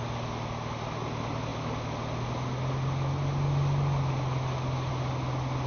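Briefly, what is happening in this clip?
Mercury Pro XS 175 four-stroke outboard running under way, with steady wind and water rush over the hull.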